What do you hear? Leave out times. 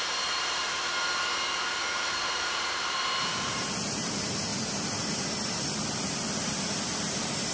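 Flight-line jet engine noise: a steady whine of several high tones over a roar.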